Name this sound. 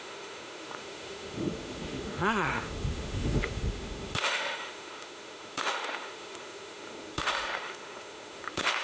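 pistol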